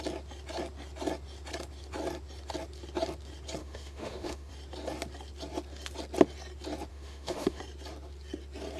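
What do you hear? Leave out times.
Large chopper knife chopping alligator juniper to split it.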